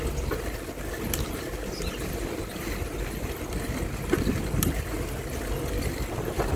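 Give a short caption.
Bicycle ridden along a paved path, heard from the bike: a steady low rumble of tyres and wind with light rattling clicks.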